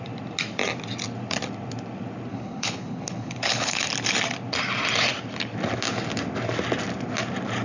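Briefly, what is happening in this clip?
Small metal split rings and carabiners clinking and clicking, with a plastic bag and packaging crinkling as they are handled and a split ring is pried open.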